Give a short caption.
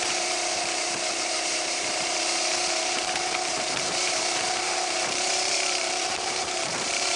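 Motorcycle engine pulling away at low revs.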